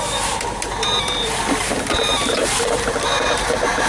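Plastic toy trucks being handled: scattered clicks and knocks, with a few short high beeps.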